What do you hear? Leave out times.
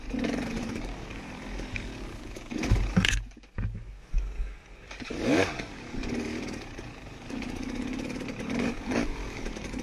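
Off-road dirt bike engine revving up and down as it is ridden.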